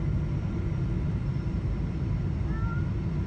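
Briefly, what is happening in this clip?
Cabin noise of a Boeing 777-300ER on approach, heard from a window seat beside its GE90 engine: a steady, deep rumble of engine and airflow through the fuselage, with faint steady high tones over it.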